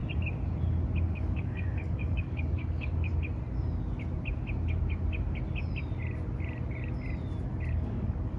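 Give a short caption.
A songbird singing a string of fast trilled and chirped phrases, with short pauses between them, over a steady low hum.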